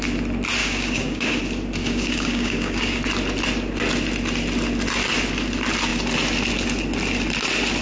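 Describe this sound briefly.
Thin plastic courier mailer bag crinkling and crackling as it is sliced open with a utility knife and handled, in dense irregular rustles and small clicks, over a steady low hum.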